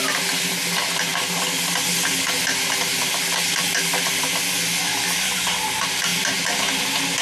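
Shredded cabbage with grated coconut being stir-fried in a metal pot for cabbage thoran: a spoon scrapes through the food and clicks irregularly against the pot over a steady sizzle.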